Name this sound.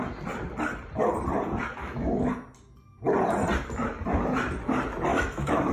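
dog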